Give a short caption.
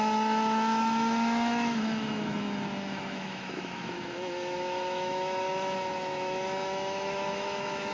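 Kawasaki Z900 inline-four running under way through an SC Project CR-T slip-on exhaust with the under-engine pre-silencer box ("bread box") removed. The engine note holds fairly steady and climbs slowly.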